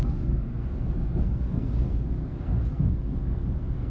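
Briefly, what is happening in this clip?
Low steady rumble of an N700S Shinkansen heard inside the passenger cabin, with a few sharp clicks as a seat's fold-out tray table is handled.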